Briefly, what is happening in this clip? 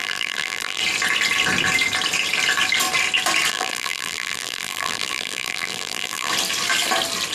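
Whole spices frying in hot sesame oil and ghee in a steel pressure cooker: a steady sizzle, with a spatula stirring through the oil and now and then clicking against the pot.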